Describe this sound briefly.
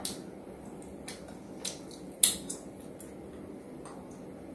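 Close-up eating sounds: faint, irregular crisp clicks of chewing crunchy winged beans and other mouth noises.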